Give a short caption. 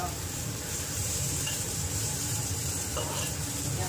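Sliced chilies, shallots and garlic sizzling in hot oil in a wok while a metal spatula stirs and scrapes them.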